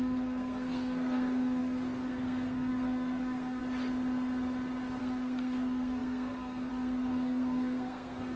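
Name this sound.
ship machinery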